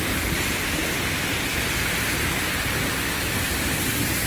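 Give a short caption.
Car driving through rain-flooded streets: a steady wash of tyres through standing water and rain, with road traffic noise.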